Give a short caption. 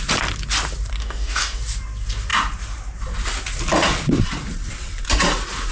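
A long-handled digging tool hacking into a packed earth and rubble floor.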